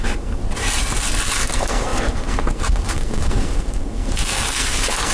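Plastic bubble wrap rustling and crinkling as it is handled and lifted out of a gift box, in several uneven stretches with light crackles.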